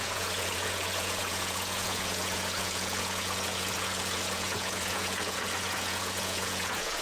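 Water running and splashing through a Golden Dirt Bags Sluicafina sluice box as pay dirt is washed over its riffles and mesh. A steady low electric hum, most likely the recirculating pump, runs underneath and cuts off suddenly near the end.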